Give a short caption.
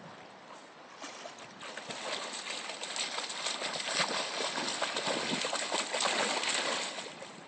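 A dog splashing as it wades and bounds through shallow river water.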